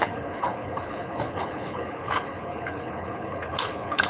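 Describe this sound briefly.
Small personal blender mincing peeled garlic cloves. Clicks and knocks as the plastic cup and blade lid are fitted and set on the base come first.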